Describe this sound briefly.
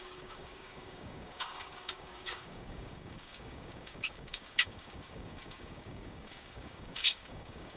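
Scattered light clicks and taps of small plastic parts as a FrSky transmitter module's circuit board is fitted into its black plastic case.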